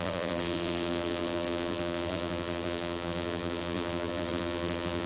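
Heavy diesel engine of a road recycler running steadily at close range, with a steady mechanical whine that comes in about half a second in and holds.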